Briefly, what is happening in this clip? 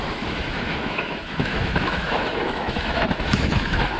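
Wind buffeting the microphone of a downhill mountain bike ridden fast, over the steady rush of knobby tyres on loose, dusty dirt. Frequent knocks and rattles as the bike hits bumps.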